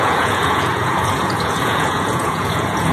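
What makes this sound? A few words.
frying food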